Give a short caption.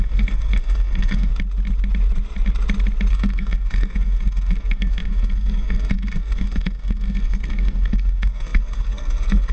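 Racing go-kart's small engine running hard around a dirt oval, heard from the driver's helmet with heavy wind rumble on the microphone.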